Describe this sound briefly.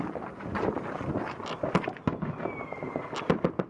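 Fireworks and firecrackers going off: many sharp pops and bangs at irregular intervals.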